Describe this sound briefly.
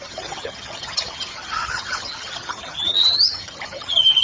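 Cucak ijo (green leafbird) singing.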